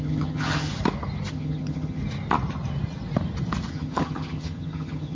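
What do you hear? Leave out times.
Tennis rally on a clay court.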